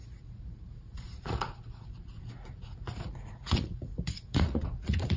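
Sticker sheets and paper being handled on a desk: a few short taps and rustles as sheets are picked up, moved and set down, starting about one and a half seconds in and coming more often near the end.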